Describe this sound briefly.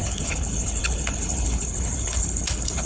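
Light clicks and taps of a Volkswagen Amarok instrument cluster's plastic parts being handled and pressed together.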